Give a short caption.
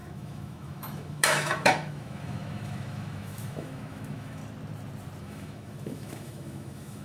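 Dishes and cutlery clattering at a kitchen sink.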